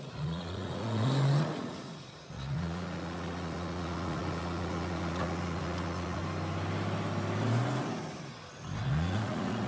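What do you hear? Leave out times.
Toyota Land Cruiser hardtop's engine running under load as it is driven through deep mud, revved repeatedly in short bursts in several clusters, with steady stretches in between, while its tyres spin in the mud.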